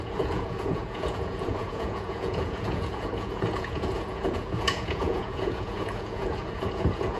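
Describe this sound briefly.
Fisher & Paykel WM1480P front-loading washing machine tumbling the load in the rinse water: water sloshing and wet clothes splashing in the turning drum over a steady motor hum.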